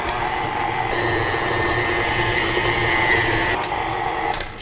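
KitchenAid tilt-head stand mixer running steadily with a whine as it beats eggs and vanilla into creamed butter and sugar. It shuts off about four seconds in, followed by a few sharp clicks.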